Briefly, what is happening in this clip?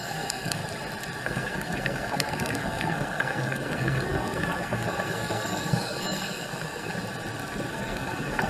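Underwater ambience during a scuba dive: a continuous gurgling, bubbling wash that swells and fades, with scattered faint clicks and two faint steady tones.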